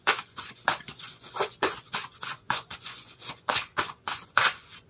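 A stack of coloured paper cards being shuffled by hand: a quick, irregular run of soft flicks and slaps, three or four a second.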